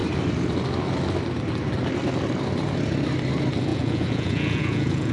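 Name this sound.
motorcycle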